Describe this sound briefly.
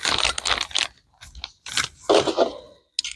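Clear plastic sheeting crinkling and rustling as it is handled, in irregular bursts with a few sharp clicks between them.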